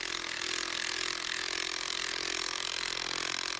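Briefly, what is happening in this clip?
Ryobi impact tool turning a 30-inch double-disc mobile home ground anchor into a gravel driveway through an adapter.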